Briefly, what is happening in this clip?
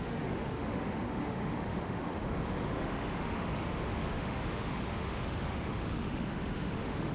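Ocean surf breaking and washing up a sandy beach in a steady rush, with wind rumbling on the microphone.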